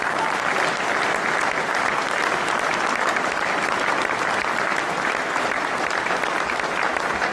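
Large audience applauding, with dense, steady clapping of many hands.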